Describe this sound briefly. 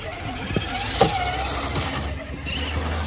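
Electric motor and gearbox of a scale RC crawler truck whining, the pitch rising and falling with the throttle as it crawls along.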